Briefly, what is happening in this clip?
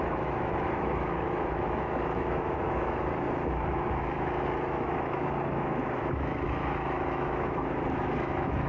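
Stock garden tractor engine running steadily under load as it pulls a weighted pulling sled.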